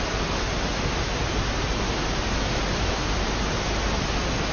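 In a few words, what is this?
static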